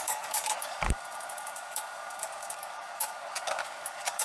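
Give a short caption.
Scattered knocks, clanks and scrapes of work on a steel frame.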